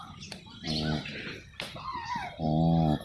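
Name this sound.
cattle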